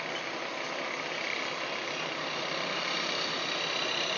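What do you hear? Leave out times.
City street ambience.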